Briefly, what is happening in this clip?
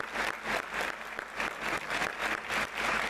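Audience applauding steadily.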